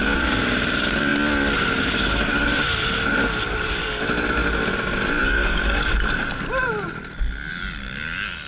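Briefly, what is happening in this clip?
Dirt bike engine revving up and down through the gears on a motocross track, heard from a helmet camera.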